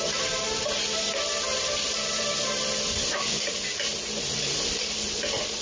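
Tomatoes, onion and ginger sizzling as they sauté in a cooking pot, stirred with a metal ladle that knocks and scrapes against the pot several times.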